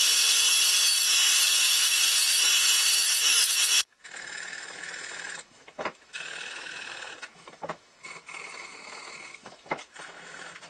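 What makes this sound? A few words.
bandsaw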